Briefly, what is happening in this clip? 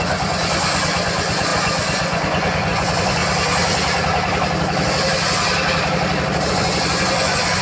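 Old diesel engine driving a circular saw bench, running steadily.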